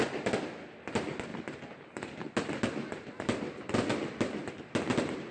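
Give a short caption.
Fireworks going off close by.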